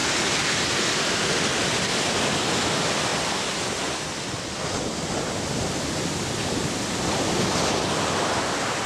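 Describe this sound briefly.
Ocean surf breaking on a sandy beach, its rushing wash swelling and easing as one wave after another rolls in.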